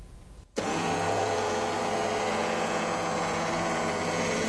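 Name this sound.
electric motor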